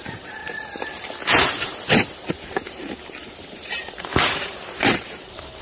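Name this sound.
shovel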